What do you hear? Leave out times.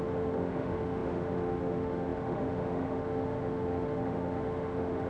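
A steady hum made of a couple of held tones over a low noise bed, unchanging throughout.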